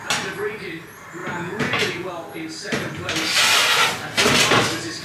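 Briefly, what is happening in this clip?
A baking tray is pushed into an oven with a scraping hiss.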